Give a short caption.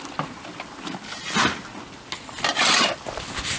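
A steel shovel scraping and clanking as dirt is shoveled into a wheelbarrow, in a few separate strokes.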